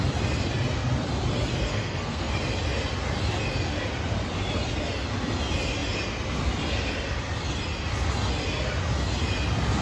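Freight train's autorack cars rolling past: a steady rumble of steel wheels on rail, with a faint rhythmic rise and fall about once a second.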